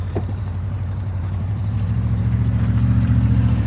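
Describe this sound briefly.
Chevrolet pickup truck with a snow plow blade.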